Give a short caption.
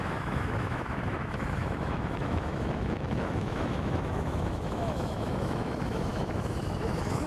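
Steady loud rush of wind on the microphone and the sled running over snow while an inflatable snow sled is towed at speed, with the towing snowmobile's engine running ahead.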